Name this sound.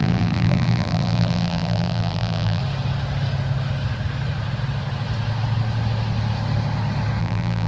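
engine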